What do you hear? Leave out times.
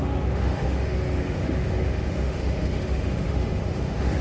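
A small boat's engine running steadily, heard from aboard as a low drone with a faint steady hum.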